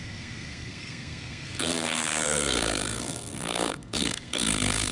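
A long, buzzy fart about one and a half seconds in that wavers down and up in pitch, followed by a few short sputtering bursts.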